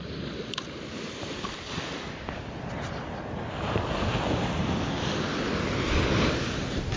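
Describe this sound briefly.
Ocean surf washing onto a sandy beach, with wind buffeting the microphone.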